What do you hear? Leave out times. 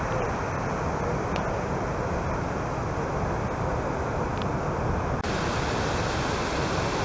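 Steady roar of heavy surf from large breaking waves and rolling whitewater, a constant rushing noise.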